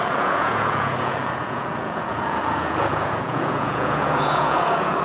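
Steady street traffic noise, with the low engine hum of a passing vehicle.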